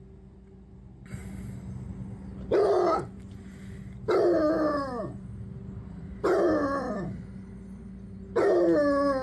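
Basset hound baying four times, about two seconds apart, each a loud bark-howl that slides down in pitch.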